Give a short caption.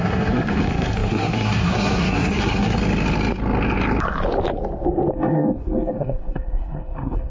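Small outboard motor running steadily at trolling speed.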